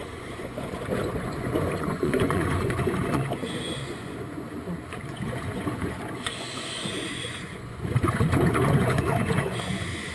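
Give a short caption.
Scuba breathing through a regulator heard underwater.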